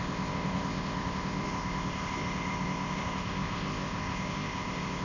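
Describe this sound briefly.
An engine running steadily at a constant speed, with a low hum and a high whine over it.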